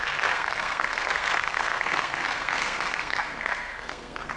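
Audience applause, a dense clapping that dies away near the end.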